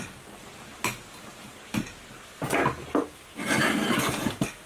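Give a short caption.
A mallet knocking on the metal stator housing of an electric water-pump motor.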